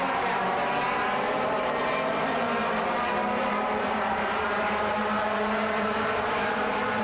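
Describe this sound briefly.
A motor engine running steadily, its pitch drifting slowly up and down.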